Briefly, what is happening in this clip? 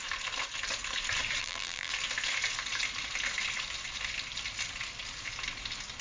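Chunks of meat and freshly cut onion sizzling in hot oil in a steel pot.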